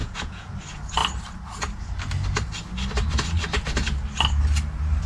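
Scattered small clicks and ticks of a Husqvarna 340 chainsaw engine being turned over by hand at the flywheel, rolling the piston over top dead centre to crush a piece of silver solder fed into the cylinder, a check of squish clearance. A low hum comes in about two seconds in, and a sharper click lands at the very end.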